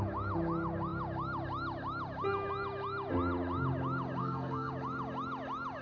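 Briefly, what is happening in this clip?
Emergency vehicle siren in a fast yelp.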